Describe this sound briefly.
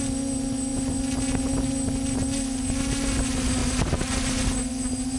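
DJI Flamewheel F550 hexacopter's six electric motors and propellers humming steadily in flight, heard from the onboard camera.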